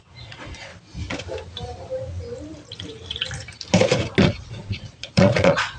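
Hands kneading stiff bolillo bread dough on a wooden table: soft sticky squishes, then two louder wet smacks of the dough, about three and a half and about five seconds in.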